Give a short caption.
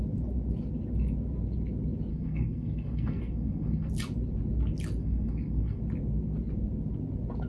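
A person chewing food: faint, scattered mouth clicks over a low room hum.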